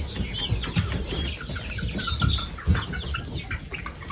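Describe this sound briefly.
A flock of chickens clucking and chirping softly.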